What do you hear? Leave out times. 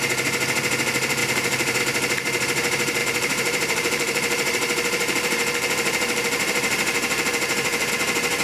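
Hydraulic press pump running with a fast, even pulsing while the ram crushes apples. The pulsing grows more distinct.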